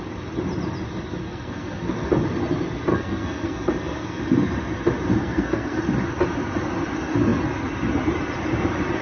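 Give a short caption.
Hunslet Austerity 0-6-0 saddle-tank steam locomotive running slowly past.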